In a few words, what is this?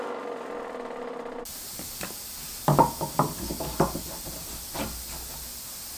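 drill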